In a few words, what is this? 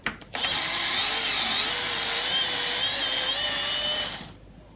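electric screwdriver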